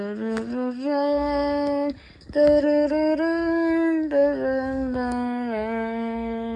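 A child's voice humming a slow wordless tune in long held notes, in two phrases with a short break between them, stopping shortly before the end. A sharp knock just before the end.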